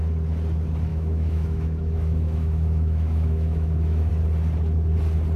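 Small hire motorboat's engine running at a steady speed, a loud even hum, with wind buffeting the microphone and water rushing past the hull.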